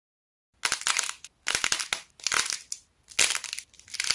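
A clay fried-egg figure with a hard glossy white shell crackling as hands squeeze and bend it, its surface breaking up. The crackling comes in about five bursts, starting about a second in.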